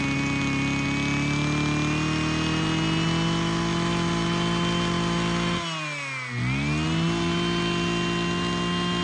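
Mitsubishi TL33 two-stroke brush cutter engine running at high throttle while its carburettor mixture screw is adjusted, the revs creeping up at first. Twice the throttle drops off and the engine sags before revving straight back up. The carburettor had been set too rich.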